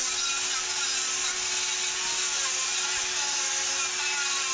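Angle grinder with an abrasive disc running steadily against a rusty motorcycle fuel tank, stripping the rust in an even grinding hiss.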